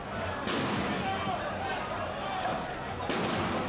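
Protesting crowd shouting, with two sudden loud bangs about two and a half seconds apart.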